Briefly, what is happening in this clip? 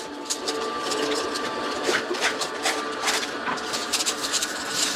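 Vertical slow juicer running steadily, its motor humming while the auger crushes leafy greens with a crackling, clicking crunch.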